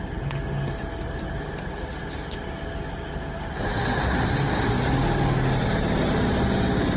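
Underfloor Cummins diesel engine of a Class 150 Sprinter diesel multiple unit, heard from inside the carriage. It runs low and steady at first with a couple of faint clicks. About three and a half seconds in it opens up and gets clearly louder as power is applied to pull away.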